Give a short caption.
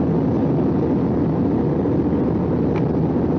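Steady cabin noise of a jet airliner in flight, the hum of engines and rushing air heard from inside at a window seat.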